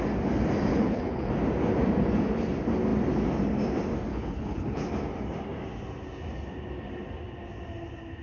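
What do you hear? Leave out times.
Tokyo Metro 7000-series subway train heard from inside the car as it slows for a station. The rolling noise swells.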